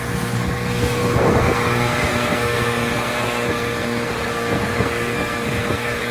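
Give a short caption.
Mercury 7.5 hp two-stroke outboard running steadily under way, with water rushing past the hull and wind on the microphone.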